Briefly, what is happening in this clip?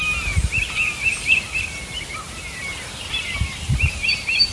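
Several wild birds calling and singing: long runs of quick repeated chirps, sharp falling whistles and short trills. Gusts of wind rumble on the microphone underneath and make the loudest moments.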